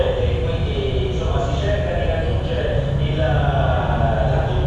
inner yard window, Piazza Cornelia Romana, Trieste, Italy - radio or TV, a race